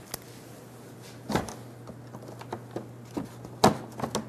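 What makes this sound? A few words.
impact driver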